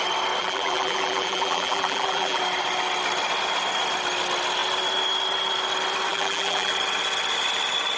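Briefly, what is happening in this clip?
Loaded logging truck's diesel engine and drivetrain running under load as it crawls through mud, a steady mechanical noise with a high whine that creeps slightly up in pitch.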